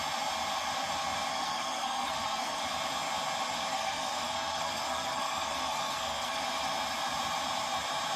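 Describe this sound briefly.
Handheld electric heat gun running, its fan blowing a steady rush of air with a faint motor whine.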